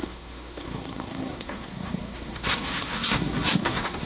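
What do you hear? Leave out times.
Domestic cat purring close to the microphone.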